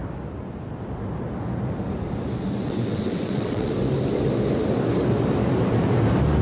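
Ocean surf: a breaking wave's rushing hiss that swells steadily louder over several seconds.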